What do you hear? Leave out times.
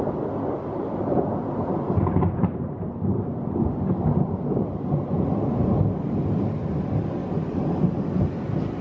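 Rather loud thunder.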